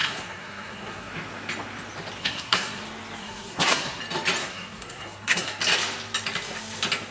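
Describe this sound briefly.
A steady low mechanical hum with many short, irregular clicks and knocks over it, a few of them louder.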